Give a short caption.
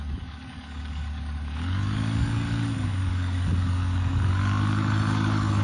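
The Highlander's Rotax 912 engine with a big-bore kit running steadily.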